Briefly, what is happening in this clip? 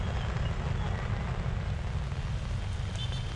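Heavy typhoon rain pouring steadily onto a flooded city road, mixed with the low, steady noise of cars, a bus and motorcycles moving through the water.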